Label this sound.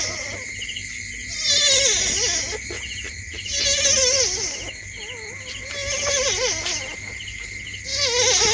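puppy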